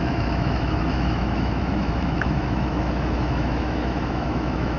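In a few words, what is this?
machinery hum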